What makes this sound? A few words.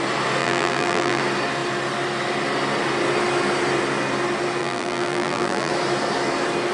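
vacuum cleaner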